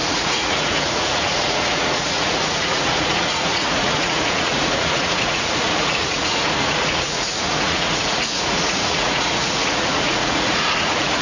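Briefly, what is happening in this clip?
Automatic facial tissue production line running: its conveyor belts and machinery make a steady, dense mechanical noise with a faint hum and no pauses.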